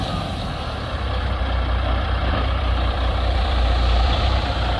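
Dump truck's diesel engine running steadily with a low hum while its raised bed tips out a load of crushed recycled concrete.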